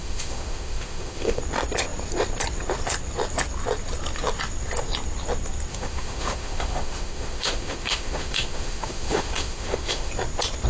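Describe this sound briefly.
Close-miked chewing and biting of chicken gizzards in curry with rice: wet mouth sounds with frequent sharp, irregular clicks and smacks.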